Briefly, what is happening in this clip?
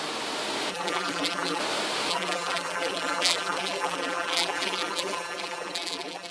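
Car-wash high-pressure spray wand blasting water onto a cast-iron lathe gearbox housing.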